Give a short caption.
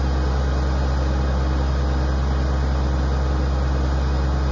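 Mahindra Max compact tractor's diesel engine running steadily at idle.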